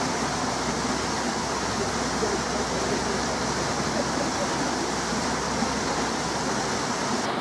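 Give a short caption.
Steady rushing water, a continuous even noise.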